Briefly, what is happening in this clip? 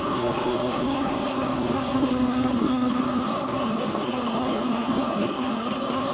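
Aronson HD-100 welding positioner's drive motor and gearing running under pendant control.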